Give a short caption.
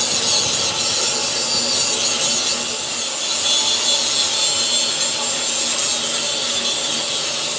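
Handheld angle grinder grinding a cast-iron truck brake drum held in a lathe chuck: a steady, harsh hiss of the disc on the metal over the grinder motor's whine.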